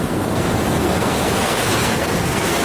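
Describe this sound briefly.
Small waves breaking on a sandy beach and washing up the shore.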